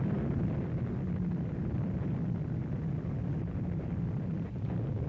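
Steady low rumble of an air-raid soundtrack, aircraft engines and bombardment, with a couple of faint knocks in the second half.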